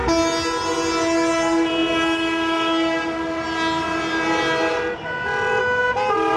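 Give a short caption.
Many car horns honking at once in celebration, in long overlapping blasts that start and stop all through, over cars driving past.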